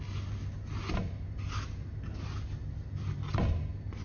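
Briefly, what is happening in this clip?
Plastic slotted spatula and fingers turning and pressing flatbreads in a nonstick frying pan: irregular light knocks, taps and scrapes against the pan, over a steady low hum.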